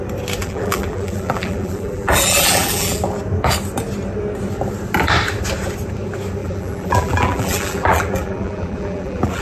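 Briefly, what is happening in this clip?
Chef's knife slicing okra on a wooden cutting board.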